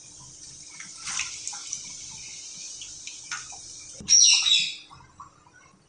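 Small balls of urad dal and rice batter sizzling in hot oil in an aluminium kadai: a steady high hiss with scattered crackles. The hiss cuts off about three and a half seconds in and is followed by a loud, short, high chirp, the loudest sound here.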